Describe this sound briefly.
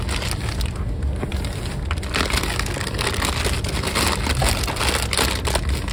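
Close rustling and crinkling handling noise.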